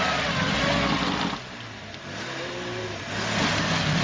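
Off-road SUV's engine revving under load in deep mud, its pitch rising and falling. It eases off about one and a half seconds in and revs up again toward the end.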